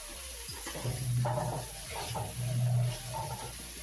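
A metal spatula scrapes and turns cauliflower florets around a kadai as they shallow-fry in a little oil. It moves in repeated stirring strokes, the two loudest about a second and a half apart, each with a low droning scrape of metal on the pan.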